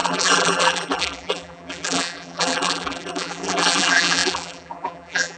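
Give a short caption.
Honda K20 engine on a steel engine stand being rotated by hand.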